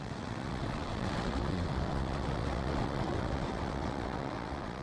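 Ocean surf: a wave washing up the beach, swelling to a peak about two seconds in and then easing off, with wind buffeting the microphone.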